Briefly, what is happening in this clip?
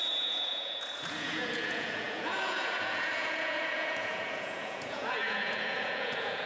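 Basketball game sounds echoing in a large hall: the ball bouncing on the court among players' and spectators' voices, with two long, high referee's whistle blasts.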